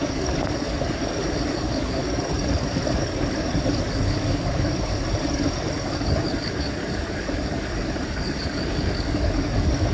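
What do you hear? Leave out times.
Insects singing outdoors.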